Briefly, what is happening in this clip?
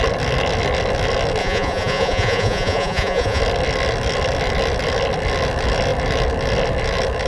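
Fixed-gear bicycle rolling steadily on a paved path: continuous whir of the chain and tyres on asphalt, picked up by a handlebar-mounted camera.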